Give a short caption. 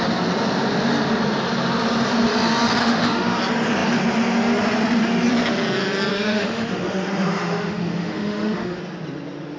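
Several single-seater racing cars' engines revving hard as they accelerate away at a race start, with repeated climbs in pitch as they go up through the gears.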